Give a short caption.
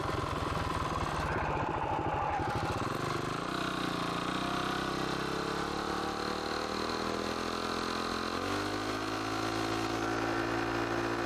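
Coleman CT200U-EX minibike's single-cylinder four-stroke engine pulling hard under throttle, now geared through a 9-tooth jackshaft and 60-tooth rear sprocket.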